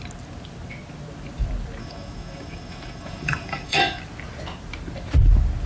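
A fork clinking and scraping on a plate while eating, with a few faint ticks and one sharp clink about four seconds in. A soft low thump comes near the end.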